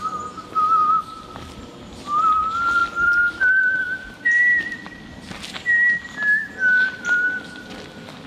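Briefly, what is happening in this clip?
A person whistling a slow tune, phrase after phrase with short pauses, the notes stepping up and down with a slight wobble.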